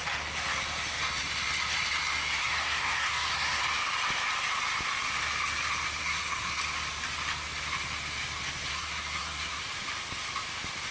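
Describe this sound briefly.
Battery-powered Plarail toy trains running on plastic track: a steady whine from the small motor and gears, with light clicking of the wheels over the track joints.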